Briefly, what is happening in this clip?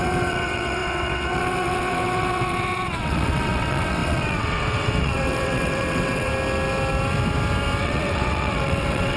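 RC airplane's motor and propeller heard from the onboard camera: a steady whine over wind rush.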